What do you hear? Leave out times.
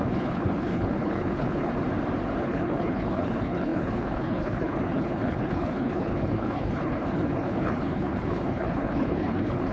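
Steady running noise of a catamaran crew transfer vessel under way close by.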